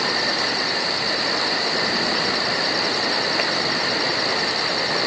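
Crickets chirring faintly and steadily, with a fine, fast high pulsing over the top.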